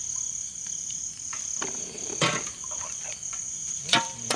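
Crickets chirring steadily in a high, even band, with a few sharp cracks and knocks, about one and a half and two and a half seconds in and again near the end, from the open wood fire where whole crabs are roasting.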